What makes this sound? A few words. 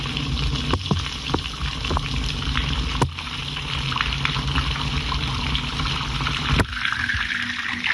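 running water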